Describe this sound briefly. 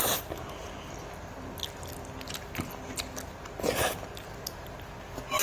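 A child slurping spicy instant noodles off a fork and chewing.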